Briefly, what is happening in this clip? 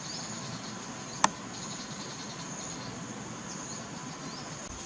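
Insects trilling in a steady high-pitched chorus.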